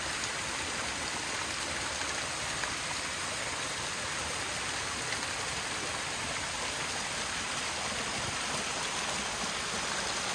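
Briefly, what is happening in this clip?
Running water of a stream: a steady rushing hiss that grows slowly louder.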